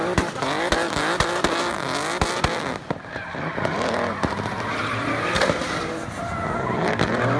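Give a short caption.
Nissan 350Z drift car with a swapped BMW S50 inline-six, revving up and down repeatedly as it drifts, with tyres squealing and skidding. Many sharp pops and bangs run through it, from the exhaust.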